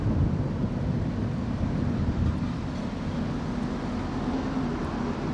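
Strong wind buffeting the microphone: a steady low rumble.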